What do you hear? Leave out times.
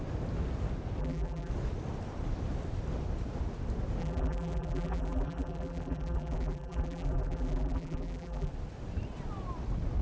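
Wind buffeting the microphone: a loud, gusting low rumble, over open choppy water.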